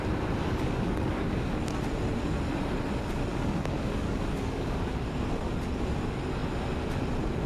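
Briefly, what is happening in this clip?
Wind rushing over the microphone with the steady drone of a KTM RC 390's single-cylinder engine at highway cruising speed, its pitch drifting slightly up and down.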